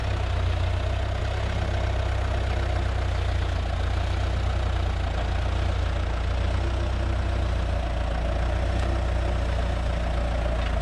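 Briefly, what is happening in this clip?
Tractor diesel engine running steadily.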